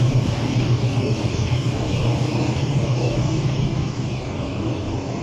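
Crane engine running steadily, a low, even drone with a wash of noise above it.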